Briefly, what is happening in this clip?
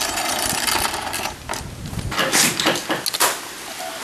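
Footsteps in snow.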